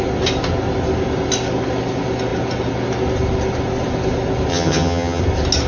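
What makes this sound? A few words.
rocker arm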